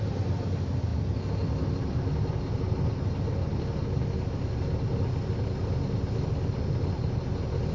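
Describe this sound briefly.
Inside a 2009 NABI 40-SFW transit bus: its Caterpillar C13 diesel engine running steadily, with the engine cooling fans on, as a constant low rumble with a faint steady whine above it.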